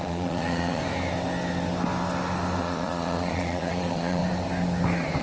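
A motor drones steadily, dropping slightly in pitch about five seconds in. A single sharp bounce of a basketball on the court about two seconds in, with a short ring after it.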